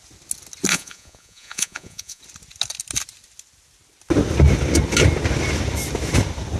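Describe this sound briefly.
Sparse dry crackles and crunches of footsteps on a fallen log and dry leaves.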